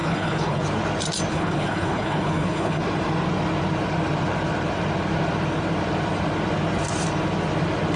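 Steady low mechanical background hum, with a few short clicks about a second in and again near the end.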